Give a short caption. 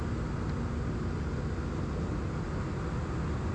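Airbus A320 cabin noise in flight: a steady low rumble of engines and airflow.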